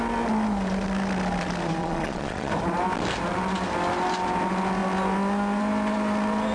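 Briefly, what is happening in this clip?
Honda Civic rally car's engine heard from inside the cabin, pulling hard on a dirt stage.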